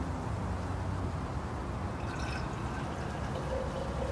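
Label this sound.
pouring liquid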